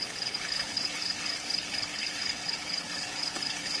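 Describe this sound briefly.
Outdoor evening ambience.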